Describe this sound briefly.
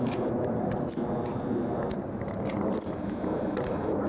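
Static hiss and crackle from the horn loudspeakers of a municipal disaster-prevention wireless system, with scattered sharp clicks.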